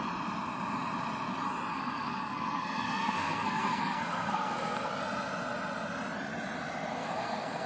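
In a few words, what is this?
propane torch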